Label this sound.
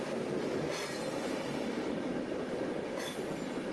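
train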